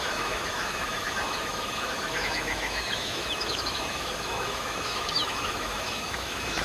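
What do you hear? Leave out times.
Outdoor ambience of many small birds chirping and frogs calling by the water.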